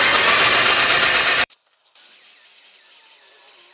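Cordless drill clamped in a lathe's tool post, its motor running for about two seconds with a faint rising whine, then cut off abruptly; a faint steady background follows.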